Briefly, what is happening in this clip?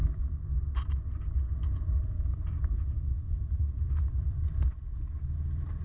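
Subaru Impreza WRX STI with its turbocharged flat-four, driven on a circuit and heard from inside the cabin: a steady, heavy low rumble of engine and road noise.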